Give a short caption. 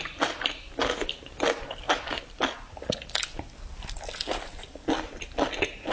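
A person biting and chewing a flatbread sandwich stuffed with cabbage, enoki mushrooms and sausage.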